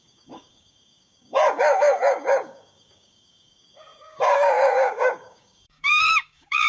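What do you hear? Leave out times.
A string of different animal calls with short gaps between them. First come three drawn-out calls.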